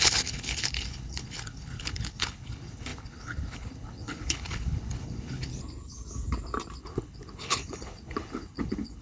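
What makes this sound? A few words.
rustling and clinking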